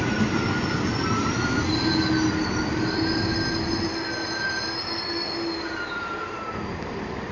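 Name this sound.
train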